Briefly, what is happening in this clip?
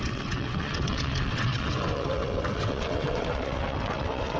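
Heljan OO9 model locomotive Lyn running along the layout track: a faint steady electric motor whine with scattered light clicks of the wheels on the rails.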